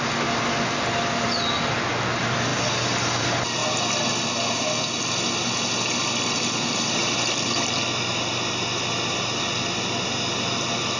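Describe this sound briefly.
Steady rush of circulating water and running pumps in a saltwater aquarium holding system.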